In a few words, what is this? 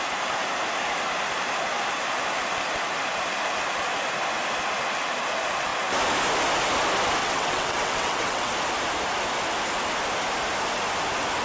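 rushing water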